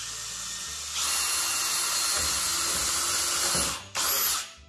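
Bosch drill-driver boring a pilot hole into wood with a wood drill bit. It runs steadily, louder from about a second in, stops just before four seconds, then gives one short second burst.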